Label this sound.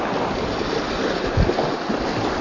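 sea waves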